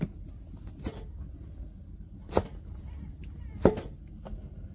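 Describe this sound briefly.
Large kitchen knife chopping fresh cilantro and green onions on a wooden block.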